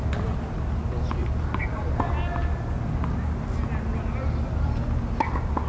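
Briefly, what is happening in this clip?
Tennis ball struck by a racket, a few separate sharp pops.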